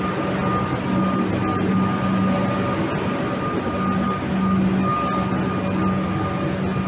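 Electric suburban train humming steadily, with a steady high whine and a lower hum that drops in and out.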